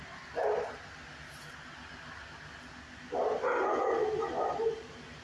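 A dog barking: one short bark about half a second in, then a longer run of barks from about three to four and a half seconds in.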